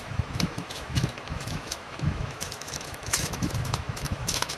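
Photocards in clear plastic sleeves being handled: irregular crinkling of the plastic with light clicks and taps as the cards are picked up and set down on a desk.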